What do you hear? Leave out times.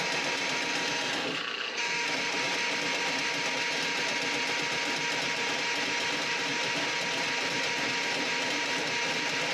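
Electric drain-cleaning machine running steadily, its motor giving a constant whine with a steady high tone as it works through a grease-clogged kitchen drain line.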